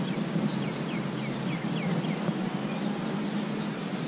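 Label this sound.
bird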